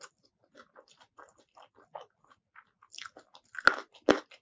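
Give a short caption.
Close-miked chewing and biting of a handful of rice and sambal with crunchy raw vegetables: irregular wet crunches and crackles.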